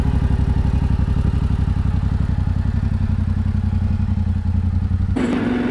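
Yamaha Ténéré 700's parallel-twin engine running at low revs just after starting, with an even low pulse, as the bike moves off. About four and a half seconds in, the sound switches to the engine heard from on board while riding, a steadier hum.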